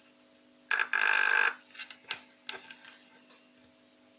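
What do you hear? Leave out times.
Homemade 12-volt electric engraving pen arcing against a steel jaw harp as it burns a mark into it.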